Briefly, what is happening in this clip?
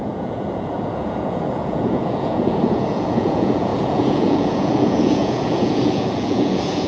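Train running past and fading away.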